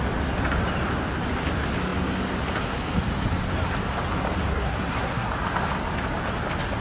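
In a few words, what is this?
traffic noise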